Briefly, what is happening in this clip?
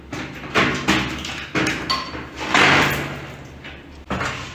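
A string of hard plastic clunks and knocks as a loose toilet seat and lid are handled against the ceramic bowl.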